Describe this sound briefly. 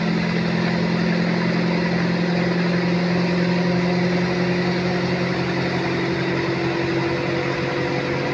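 Band sawmill running steadily, its blade cutting a teak log, with a constant motor hum under the sawing noise.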